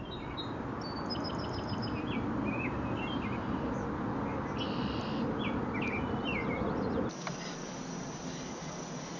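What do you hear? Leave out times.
Small birds chirping in many short high calls over a steady noisy rumble.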